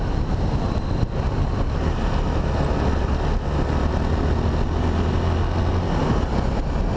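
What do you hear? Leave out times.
Honda XRE300's single-cylinder engine running under way on a dirt road, with heavy wind rushing over the microphone.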